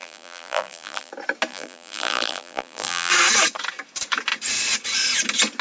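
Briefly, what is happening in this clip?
A string of short, abruptly cut bursts of cordless drill-driver work on timber: the motor whirs in bursts, its whine rising and falling with the trigger, with clicks and knocks in between.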